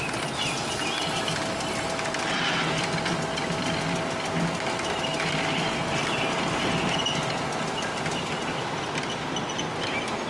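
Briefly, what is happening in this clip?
Vintage electric streetcar rolling past on its track.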